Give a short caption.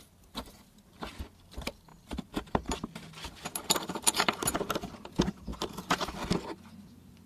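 Old brass drawer ring pull being worked off a wooden drawer front. Its loose ring and stamped backplate clink against each other and the wood in scattered sharp clicks.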